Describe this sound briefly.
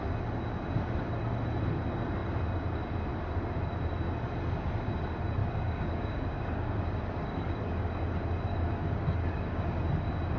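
LHB passenger coaches rolling steadily past as the express pulls out, their wheels running on the rails with a continuous low rumble.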